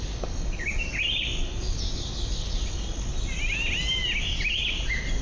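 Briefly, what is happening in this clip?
Wild birds calling.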